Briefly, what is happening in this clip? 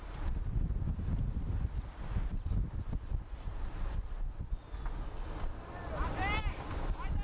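Wind buffeting the microphone, a heavy low rumble.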